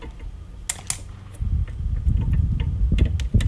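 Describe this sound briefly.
Scattered light clicks and ticks of cutters and wire being handled at a metal electrical disconnect box, over an uneven low rumble.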